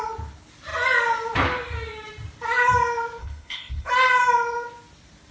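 White cockatoo imitating a cat's meow, four separate meows, each under a second long, the last one falling in pitch. A single sharp knock sounds about one and a half seconds in.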